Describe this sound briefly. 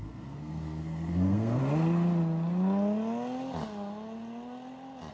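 Jaguar F-Type coupe accelerating hard away from a standstill, engine revs climbing steeply.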